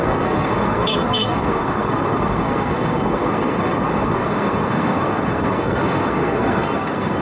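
Steady wind and road rush from riding a motorcycle at speed, with two short high beeps about half a second in.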